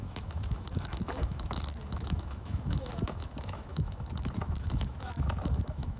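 Wheelchair being pushed outdoors, with irregular clicks and knocks from its wheels and frame over a low rolling rumble.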